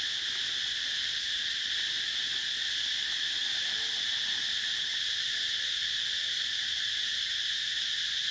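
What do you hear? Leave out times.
A dense chorus of insects giving a loud, steady, high-pitched drone that does not change. A few faint lower sounds come and go underneath it.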